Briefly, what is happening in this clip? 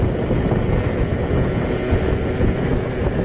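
Motorcycle engine running at a steady cruising speed, with wind rush over the microphone.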